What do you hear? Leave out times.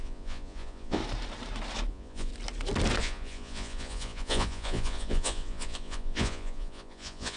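Stiff roofing-felt sheets rustling and crinkling as they are handled on a log roof, with scattered knocks of wood.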